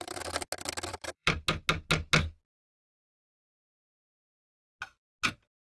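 Metal rod stirring inside a plastic jug, rattling and scraping against its sides and ending in about five quick knocks. After a silence, two light clicks about five seconds in, as the hooked saw blade is hung on the jug's rim.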